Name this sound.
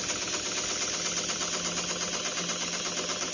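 sewing machine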